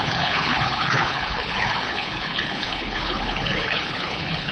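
Steady rain falling: an even hiss with individual drops ticking here and there.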